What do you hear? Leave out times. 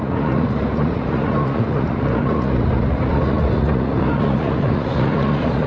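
A crane's engine running steadily at constant speed, a low even hum, while it holds a locomotive boiler on its hook.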